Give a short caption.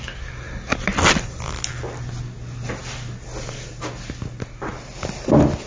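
Handling noise from a phone camera being picked up and moved by hand.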